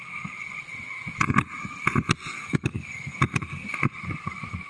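Whitewater rapids rushing around an inflatable raft, with irregular knocks and splashes from paddle strokes and waves slapping the raft's tubes.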